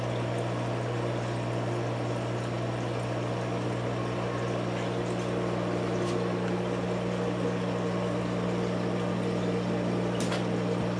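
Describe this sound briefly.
Steady low hum of a saltwater reef aquarium's pump, with water pouring and trickling through the tank and its sump.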